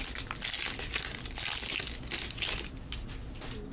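Foil wrapper of a baseball card pack crinkling as it is handled and peeled open, a quick run of sharp rustles that dies away after about three seconds.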